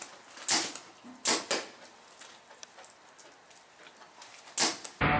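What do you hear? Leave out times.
A paintball marker firing.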